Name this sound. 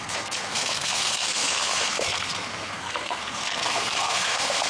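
splashing feet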